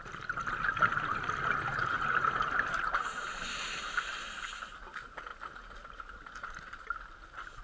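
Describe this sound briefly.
Scuba diver breathing underwater through a regulator.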